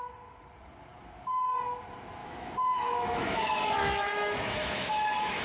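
Locomotive horn of the Howrah–Patna Jan Shatabdi Express sounding three blasts as the train approaches at speed. The third blast slides down in pitch as the locomotive passes, then comes the loud rush and clatter of the coaches going by, with one more short horn note about halfway through.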